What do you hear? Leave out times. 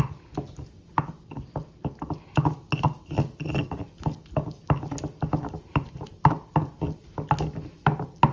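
Stone pestle (tejolote) pounding and grinding roasted tomatoes and serrano chiles in a volcanic-stone molcajete.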